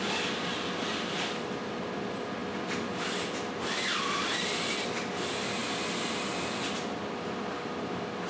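Large paper template rustling and crinkling as it is held up and shifted against a wall, in several spells, over a faint steady hum.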